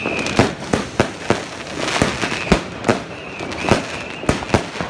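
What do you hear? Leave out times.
New Year's fireworks and firecrackers going off all around.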